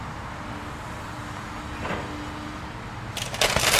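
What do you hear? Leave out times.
Caterpillar wheeled excavator running.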